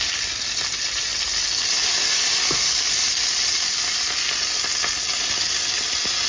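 Marinated chicken pieces sizzling in shallow hot oil in a frying pan, a steady hiss that swells a little about one and a half seconds in.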